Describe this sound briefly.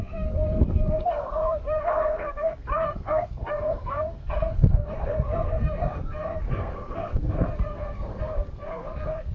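A pack of beagles baying as they run a rabbit line.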